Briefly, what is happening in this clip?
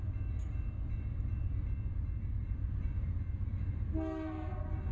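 Air horn of a BNSF GE Dash 9-44CW freight locomotive sounding the grade-crossing pattern.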